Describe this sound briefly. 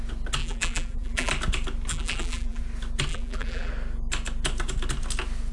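Typing on a computer keyboard: a steady run of irregular keystroke clicks, with short pauses between bursts.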